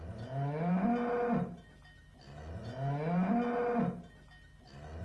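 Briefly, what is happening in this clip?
Cattle mooing.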